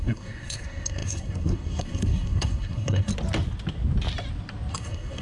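A bunch of keys jangling as the camper's locked exterior storage compartment is unlocked and its hatch opened, with a string of sharp clicks and knocks from the latch and handling, over a steady low rumble.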